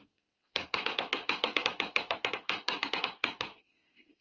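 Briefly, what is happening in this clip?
Small plastic toy kitchen pieces being handled and set down.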